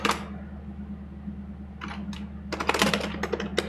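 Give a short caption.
Fast typing on a computer keyboard.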